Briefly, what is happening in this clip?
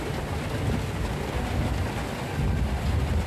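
Heavy rain falling steadily as an even hiss.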